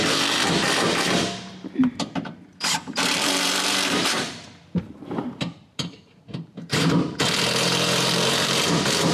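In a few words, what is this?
power drill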